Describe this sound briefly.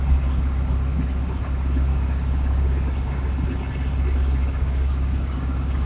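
Tractor engine running steadily while the tractor drives along a paved road, a deep low drone.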